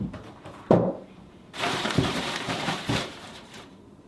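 A sharp knock about a second in as the cardboard box's lid is taken off, then about two seconds of paper slips rustling and crinkling as a hand rummages in the box to draw one out.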